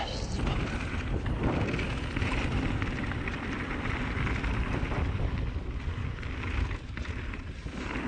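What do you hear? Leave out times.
Mountain bike descending a dirt trail: wind rushing over the microphone and tyre noise, steady and loud, broken by brief dips and knocks over bumps.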